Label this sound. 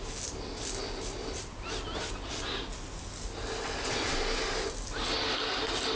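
razor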